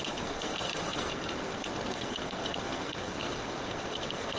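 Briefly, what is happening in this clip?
Underwater ambient sound picked up through a camera housing: a dense, irregular crackle of small clicks over a faint hiss.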